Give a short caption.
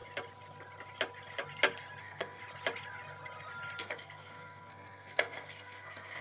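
A steel spoon stirs and scrapes continuously around a stainless steel pan, with irregular soft clicks and taps against the metal, as rice water thickens into a paste over a low flame.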